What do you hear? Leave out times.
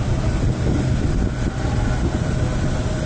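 Night city street ambience under a railway viaduct: a steady low hum over uneven traffic rumble.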